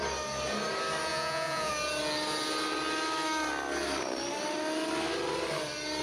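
O.S. MAX-55HZ two-stroke glow engine of a JR Vibe 50 RC helicopter running at high revs in 3D flight, its pitch repeatedly rising and falling as the helicopter manoeuvres.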